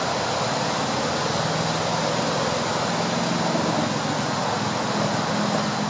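Steady outdoor background noise: an even hiss with a faint low hum underneath, and no distinct events.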